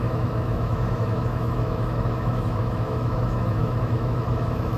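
A steady low machine hum with a faint hiss, with no knocks or other events.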